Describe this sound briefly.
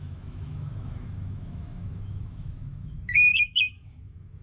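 Orange-headed thrush singing.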